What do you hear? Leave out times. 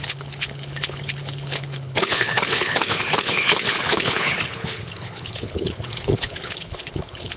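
Shotguns fired in rapid strings, many sharp shots in quick succession throughout.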